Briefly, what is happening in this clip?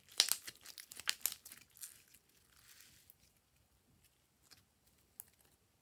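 Glossy slime being handled with fingers.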